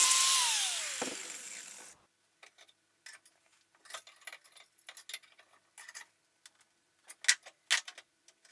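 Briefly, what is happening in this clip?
Angle grinder with a cut-off disc cutting rusty steel pipe.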